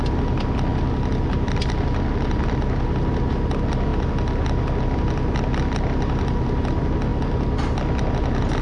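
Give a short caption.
Semi-truck diesel engine idling steadily, heard close up from behind the cab, with a thin steady whine above it and a few light clicks.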